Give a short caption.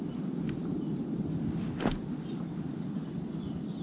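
Insects, crickets, keeping up a steady high-pitched drone over a low outdoor rumble.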